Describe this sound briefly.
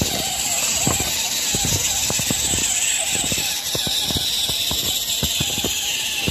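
HSP 4WD RC crawler's electric motor and gears whining steadily, with a dense crackle of clicks and crunches as its wheels churn through wet, sticky snow that is packing onto the tyres.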